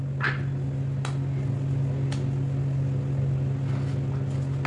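A steady low machine hum, with a few light taps and knocks as dough is handled at a stone rolling board: one about half a second in, two more soon after, and one near the end.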